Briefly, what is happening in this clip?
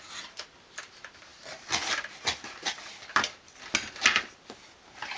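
Aluminium mounting-frame rails and plastic fittings of a window air conditioner being handled and slid together.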